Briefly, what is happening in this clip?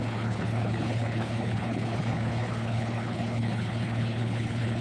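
A gold suction dredge running: its engine-driven pump drones steadily at a constant speed, mixed with water gushing out of the sluice box.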